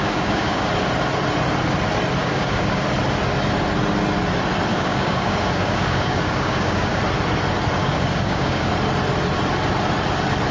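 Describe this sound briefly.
Diesel multiple unit standing at the platform with its engine idling, a steady low hum that holds unchanged throughout.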